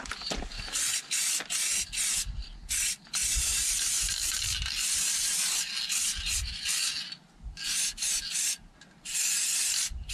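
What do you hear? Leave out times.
Aerosol spray paint can spraying in many short hissing bursts separated by brief gaps.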